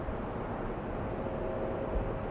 Barragem, Salto do Castro, Paradela - Paradela, Barragem, Salto do Castro
Salto do Castro com som da barragem. Aqui o Douro entra pela primeira vez em Portugal. Mapa Sonoro do Rio Douro The general soundscape with the sound of the Power Plant. Here the Douro enters the Portuguese territory for the first time. Douro River Sound Map.